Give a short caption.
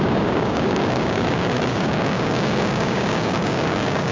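Ariane 5 at liftoff, its two solid rocket boosters and Vulcain core engine burning.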